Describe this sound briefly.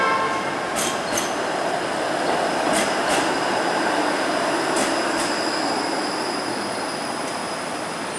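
Bombardier Flexity Outlook low-floor streetcar running past on street track.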